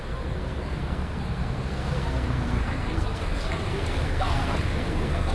walking in the Street, Traffic noise, Various shops